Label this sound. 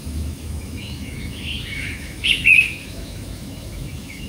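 bird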